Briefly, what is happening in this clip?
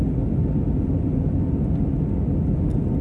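Steady cabin noise of an Airbus A321neo in its climb after takeoff: the deep, even rumble of its Pratt & Whitney PW1100G geared turbofans and the air rushing past the fuselage, with a faint steady whine above it.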